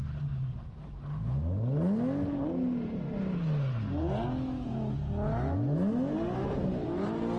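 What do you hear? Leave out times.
Tuned Infiniti G37's 3.7-litre V6 revving hard, its pitch climbing and dropping again and again as the car is whipped around on snow.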